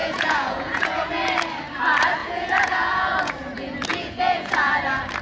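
A crowd of women and girls singing and calling out together, with sharp hand claps at uneven intervals.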